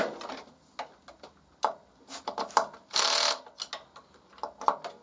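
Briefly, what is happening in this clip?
Irregular sharp metallic clicks and clinks of hand tools and screws against the polished aluminium primary chaincase cover of a BSA B31 motorcycle as it is fitted, coming in uneven bunches with short pauses.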